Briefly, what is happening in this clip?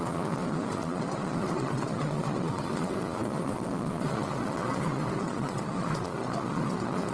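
Miniature railway train running steadily behind a steam locomotive, heard from an open passenger carriage: a continuous rumble of wheels running on the rails. The locomotive is a scale model of Southern Railway rebuilt Merchant Navy-class 4-6-2 No. 35004.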